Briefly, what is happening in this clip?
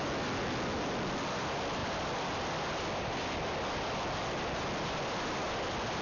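Loud, steady wind rush over a helmet-mounted microphone on a motorcycle at highway speed, an even roar that covers the engine.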